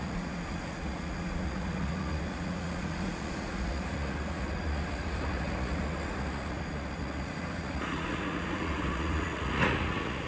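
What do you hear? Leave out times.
Heavy diesel engines of Hino dump trucks running, a steady dense rumble with a constant hum.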